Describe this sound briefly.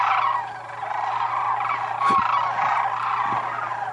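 A large flock of sandhill cranes calling all together, many overlapping rattling calls that swell and ebb without a break.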